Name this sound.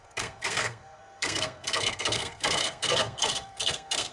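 wood lathe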